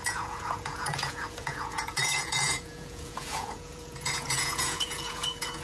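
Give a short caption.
A metal teaspoon clinking against ceramic mugs while sugar is stirred into coffee with milk. Sharp clinks are scattered throughout, with three spells of busier stirring.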